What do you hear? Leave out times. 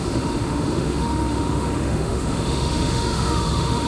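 Keihan 7000 series electric train standing at the platform: a steady rumble from its running equipment, with a thin, steady whine over it.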